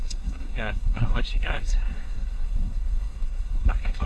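A man's voice saying a few indistinct words about a second in, over a steady low rumble.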